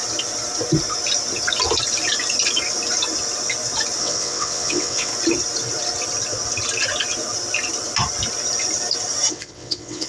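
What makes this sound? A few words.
water tap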